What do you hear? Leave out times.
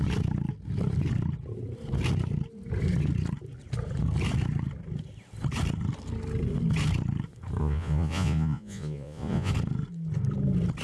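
Male lions growling as they feed on a kill: a deep, continuous growl broken by short pauses.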